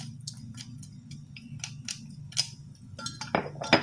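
Wooden chopsticks tapping and scraping on a small dish in scattered light ticks, then striking a stainless steel mixing bowl, which rings briefly with a metallic tone about three and a half seconds in.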